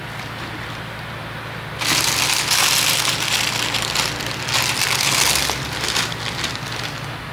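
Thin plastic bags crinkling and rustling as hands rummage in a white plastic carrier bag and handle small clear plastic packets. The crinkling starts about two seconds in, lasts a few seconds, and fades near the end.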